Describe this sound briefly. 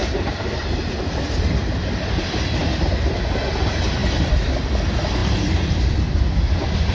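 Freight train's tank cars and a bulkhead flatcar rolling past at speed: a steady, loud rumble of steel wheels on rail.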